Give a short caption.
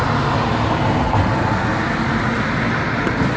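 Road traffic.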